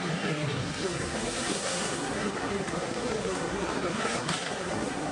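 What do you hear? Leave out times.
Cleveland RTA Breda light rail car running past along a station platform.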